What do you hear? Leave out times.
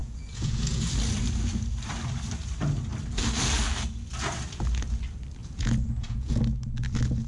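Pressure washer running with a steady low hum, its water spray hissing against the roof in uneven bursts.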